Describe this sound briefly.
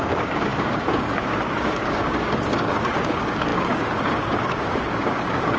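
Rain ambience: steady, faint rain falling, an even hiss with the odd sharper drop tick.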